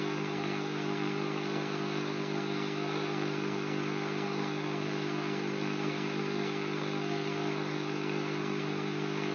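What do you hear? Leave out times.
Steady, unchanging electrical hum of aquarium equipment, a low drone made of several even tones with a faint hiss above it.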